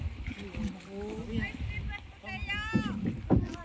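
Indistinct voices of people talking and calling out, with one higher, louder call about two and a half seconds in, over a low uneven rumble.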